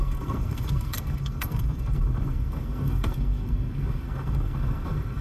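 A car driving slowly over a rough, unpaved dirt road, heard from inside the cabin. There is an uneven low rumble, and a few sharp clicks and rattles come as it jolts over the ruts.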